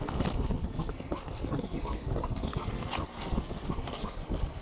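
Quick, irregular clicking footfalls of a Labrador running on pavement, claws tapping the road, over a steady low rumble of wind and road noise.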